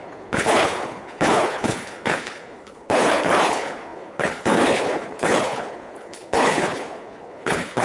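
Aerial fireworks bursting overhead in a rapid series: about a dozen sharp bangs, roughly one a second, each trailing off before the next.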